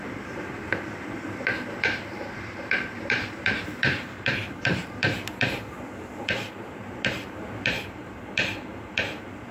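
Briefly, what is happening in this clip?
Kitchen knife slicing a red onion on a wooden cutting board.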